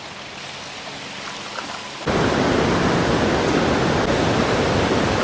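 Loud, steady rushing of creek water that starts suddenly about one and a half seconds in, after a fairly quiet opening.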